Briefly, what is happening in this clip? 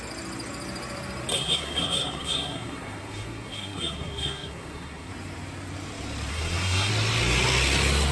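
Tractor horns tooting as tractors drive past: a short blast.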